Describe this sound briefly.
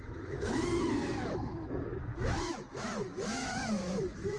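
Motors and propellers of a 5-inch FPV quadcopter (iFlight Nazgul5) whining, the pitch rising and falling with the throttle.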